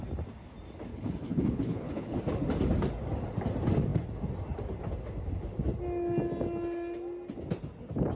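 Train running at speed, heard from on board: a steady rumble of wheels on rails with scattered clacks over the rail joints. A little past the middle, a train horn sounds once, a steady single pitch held for about a second and a half.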